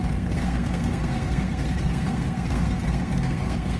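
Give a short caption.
Turbocharged small-block Chevy V8 running on E85, freshly fitted with a Comp Cams 280HR hydraulic roller cam, starting up from cold.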